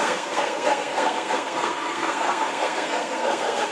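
Handheld propane torch burning with a steady, continuous rushing hiss as its flame is swept over wet acrylic paint to pop trapped air bubbles.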